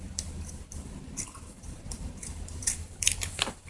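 Scissors snipping through thick sweatshirt fabric: a run of short cuts, about two a second, over a low steady hum.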